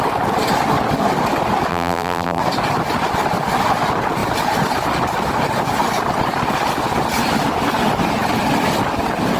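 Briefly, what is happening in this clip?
Express passenger train running steadily along the line, heard from an open carriage window: the continuous noise of the carriage and its wheels on the rails.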